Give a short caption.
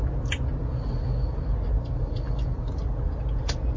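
Steady low hum inside a car's cabin.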